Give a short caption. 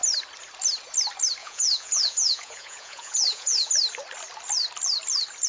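White-eye (pleci) in 'ngecal' calling: runs of four to six quick, high, descending chirps repeated over and over with short gaps. Under it is a steady sound of trickling, flowing water.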